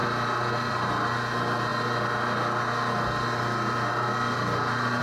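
An old motor-driven cylinder printing press running steadily, a constant mechanical drone with a low hum.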